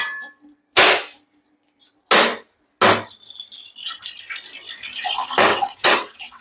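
Sharp cracking blows on a mature coconut's hard shell, several about a second apart, as it is broken open. Coconut water trickles into a steel pot in between, and two more cracks come near the end.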